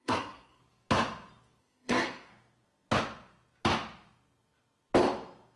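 A chicken being chopped into pieces with a heavy knife: seven loud, sharp blows, roughly one a second, each with a short ringing tail.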